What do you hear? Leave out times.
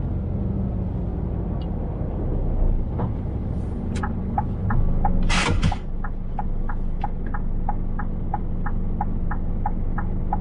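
Scania truck running steadily, heard from inside the cab as a low engine and road rumble.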